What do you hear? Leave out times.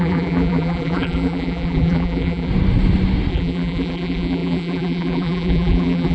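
A passenger train passing at speed, with a steady rumble of wheels on the rails and a steady low hum running under it.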